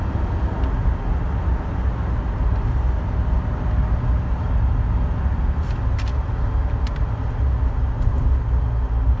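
Inside the cab of a 1988 Dodge Raider driving along a street: steady engine and road rumble.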